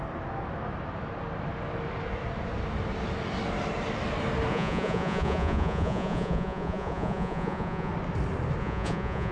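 Steady low rumble of vehicle noise that swells a little about halfway through, with a few faint sharp clicks near the end.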